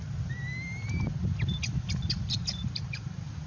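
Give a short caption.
Newborn macaque giving short, rising, squeaky cries, a handful spread through, over a steady low rumble and scattered sharp clicks.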